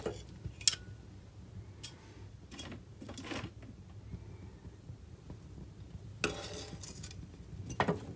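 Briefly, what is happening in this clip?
A fire burning in a solid-fuel stove, crackling and popping in two spells of sharp clicks.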